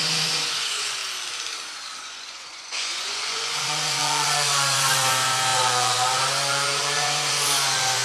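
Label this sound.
paint sprayer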